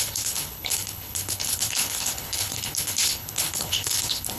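Mustard seeds popping and spluttering in hot oil in an iron kadai during tempering: irregular sharp crackles, several a second, over a faint sizzle.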